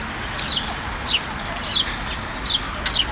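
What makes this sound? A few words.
bird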